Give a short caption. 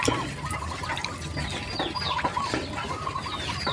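Chickens clucking, with short high falling peeps repeating throughout. Under them, a wooden stick stirs brown sugar water in a metal bowl and knocks against the side a few times.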